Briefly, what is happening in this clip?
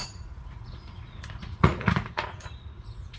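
Scattered metallic clinks and knocks of hand tools and suspension parts being handled.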